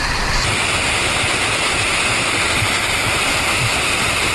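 Whitewater of a steep rocky river rapid rushing and pouring steadily over a drop. The rush turns abruptly brighter a little under a second in.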